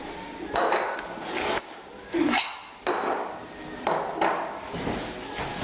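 Ceramic plates set down and moved on a wooden table: a string of separate clinks and knocks, each ringing briefly.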